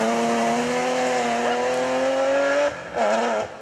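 BMW E36 3 Series rally car's engine pulling hard out of a bend, one steady, slightly rising note. About three seconds in the note drops away, then rises briefly once more before dropping again as the car moves off.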